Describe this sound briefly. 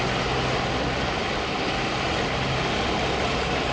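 A motor engine running steadily under a constant wash of sea and wind noise.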